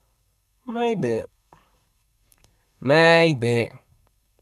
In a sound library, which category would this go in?
Speech > Solo speech